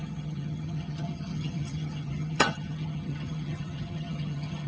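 Aluminium steaming tray clinking once, sharply, about two and a half seconds in, as raw fish is laid into it, over a steady low background hum.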